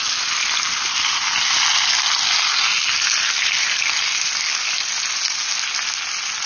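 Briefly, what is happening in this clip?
Campfire burning with a steady hiss and scattered crackles and pops.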